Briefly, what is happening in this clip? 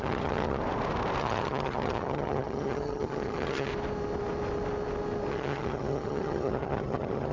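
Havoc 340 quadcopter's Cobra 2213 brushless motors and 6-inch propellers whining at a steady pitch that dips slightly and comes back, with wind rushing over the onboard camera's microphone in short gusts.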